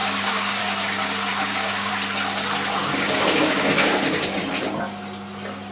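Toilet flushing: water from a cistern fitted with a water-displacing Hippo bag rushes out into the bowl, then dies down about four and a half seconds in.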